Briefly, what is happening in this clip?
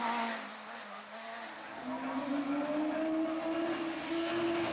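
Peugeot 106 hillclimb car's four-cylinder petrol engine run hard, its note dropping and climbing through lifts and gear changes.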